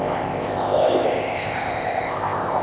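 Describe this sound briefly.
A vehicle passing.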